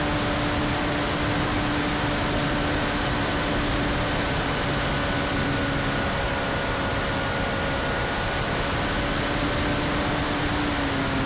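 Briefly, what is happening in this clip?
Electric motor and propeller of a Freewing P-51D foam model plane in flight, heard from a camera on the fuselage: a steady whine over a heavy rush of air.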